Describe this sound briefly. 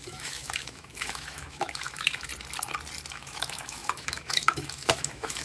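Hands pressing and kneading slime.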